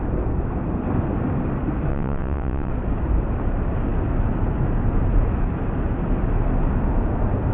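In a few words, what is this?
4x4 engine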